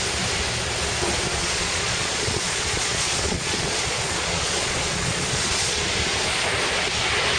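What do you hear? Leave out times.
Steady rushing noise of wind and sea, with wind buffeting the microphone.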